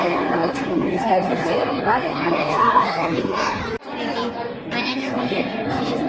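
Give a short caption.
Many children's voices chattering at once, with no single clear speaker.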